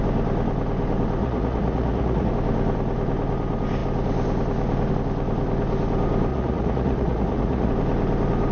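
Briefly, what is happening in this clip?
Isuzu 2KG-LR290J4 diesel bus heard from inside the passenger cabin, its engine running at a steady, unchanging speed with a constant low drone.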